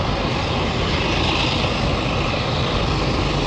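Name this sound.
diesel locomotive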